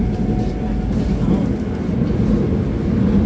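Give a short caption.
Seoul Metro Line 3 subway train heard from inside the car while running between stations.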